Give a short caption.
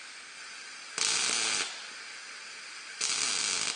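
Wire-feed welder arc crackling in short bursts as steel strips are welded onto a sheet-steel bracket.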